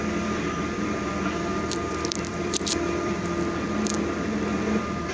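Steady mechanical hum and hiss, like a fan or motor running. A few sharp clicks come about one and a half to two and a half seconds in, and one more a little later.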